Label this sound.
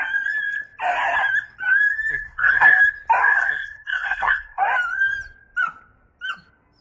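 dog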